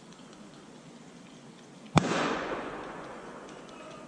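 A single shotgun shot about two seconds in, its report rolling away and fading over about a second and a half.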